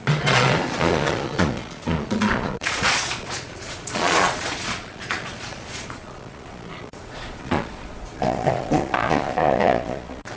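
Metal baking tray clattering and scraping as it slides into an oven and is set down, with baking paper rustling under sheets of sponge cake. A string of separate handling noises with short pauses between them.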